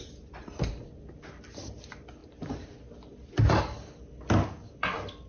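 Three or four short knocks and thumps of things being handled in a kitchen, the loudest about three and a half seconds in, with quiet between.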